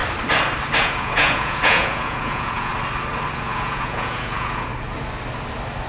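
A run of sharp knocks, about two a second, that stops about one and a half seconds in, over a steady low background hum.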